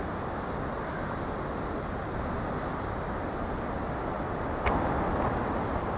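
Steady rush of ocean surf and moving water around a waterproof action camera, with a single sharp knock about four and a half seconds in.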